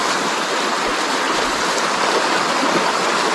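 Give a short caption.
Shallow river riffle rushing over rocks, a steady, even flow of white water close to the microphone.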